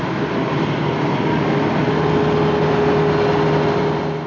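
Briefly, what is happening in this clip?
TYM T654 compact tractor's diesel engine running steadily, growing slightly louder.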